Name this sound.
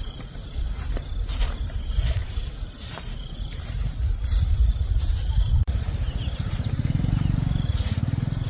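insects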